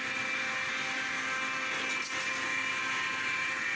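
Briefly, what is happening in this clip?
CNC wire straightening and cutting machine running on 10 mm wire, a steady mechanical hum with a whine.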